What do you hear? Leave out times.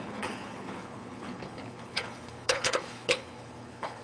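Ratcheting wrench clicking in short runs as it turns the hex of a C845 hand rivet-nut tool, drawing up and setting a rivnut.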